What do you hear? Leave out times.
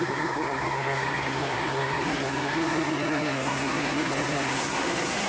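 Steady road traffic noise.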